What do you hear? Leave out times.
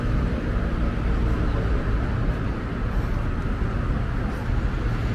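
Steady road traffic on a busy city avenue heard from the sidewalk, a continuous low rumble of passing cars and motorcycles.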